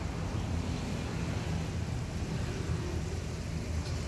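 Hot oil sizzling steadily in a wok as flour-coated pork pieces deep-fry, over a steady low rumble.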